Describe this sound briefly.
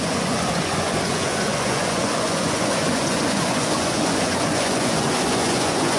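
Rocky stream cascading over boulders: a steady rush of water that slowly grows louder.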